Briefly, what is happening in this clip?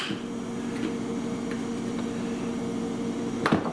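Sharp clicks and knocks of a kitchen utensil against a container while measuring out brown sugar.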